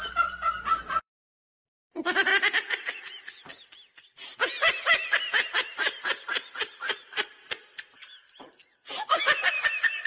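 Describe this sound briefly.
Laughter in several runs of rapid repeated laughing pulses.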